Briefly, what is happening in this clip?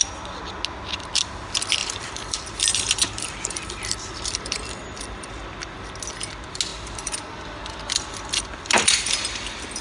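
Keys jangling and clinking in a hand, in a run of small clicks.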